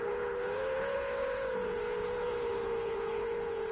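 Dart 250 quadcopter's motors and propellers whining steadily in flight. The pitch rises about a second in and settles back down half a second later as the motors speed up and ease off.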